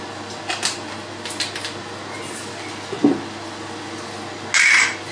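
Kitchen handling noises from glass sauce bottles and a bottle cap: a few light clicks and a knock against the countertop, then a short, louder noisy burst about four and a half seconds in, as BBQ sauce is squeezed out of a bottle.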